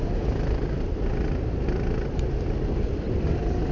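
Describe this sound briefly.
Go-kart engine running continuously at racing speed, heard close up from on board the kart, its pitch drifting up and down with the throttle through the corners.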